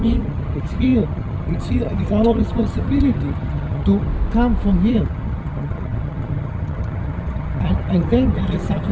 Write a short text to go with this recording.
occupy berlin camp, people talking, campfire, 20-30 people around, improvised kitchen in one of the tents. the night will be cold.